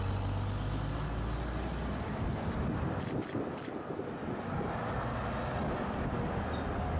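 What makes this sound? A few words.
bus engine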